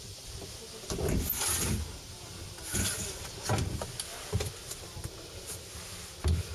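Irregular knocks, scuffs and thuds of someone moving into a small boat's wheelhouse, with one sharp, loud thump near the end.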